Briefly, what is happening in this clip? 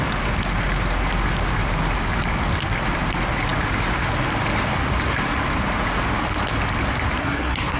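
Steady background hiss with a low hum and scattered faint ticks.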